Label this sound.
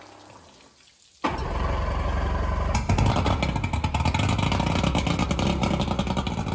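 outboard motor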